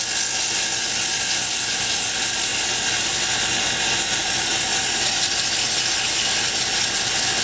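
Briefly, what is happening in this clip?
Wood lathe running steadily with a bocote dart barrel spinning between centres, while sandpaper held against the turning wood rubs along it: the sanding stage of hand-turning the dart.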